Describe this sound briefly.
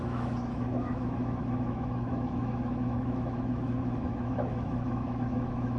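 Steady low mechanical hum of a running household appliance, unchanging throughout.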